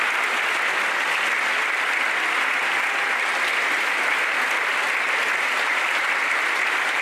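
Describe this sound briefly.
A large audience applauding, a dense, even clapping that holds at a steady level.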